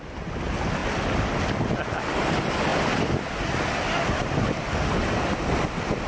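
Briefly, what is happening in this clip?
Ocean surf washing in, with wind buffeting the microphone.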